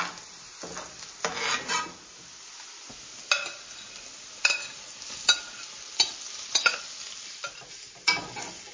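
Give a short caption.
Food sizzling as it fries in a frying pan, while a utensil stirs and scrapes across the pan in many short strokes.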